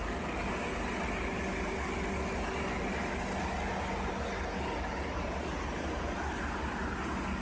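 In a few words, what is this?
bus engine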